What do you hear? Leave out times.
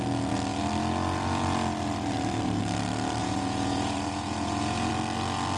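Two Victory V-twin motorcycles, a Cory Ness Vegas Jackpot and an 8-Ball Kingpin, doing a burnout side by side: both engines held at high revs with the rear tyres spinning and smoking on the pavement.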